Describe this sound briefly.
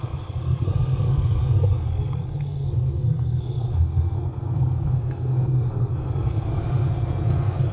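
Steady, muffled low rumble of sound picked up by a camera submerged underwater.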